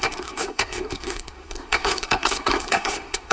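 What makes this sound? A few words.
screwdriver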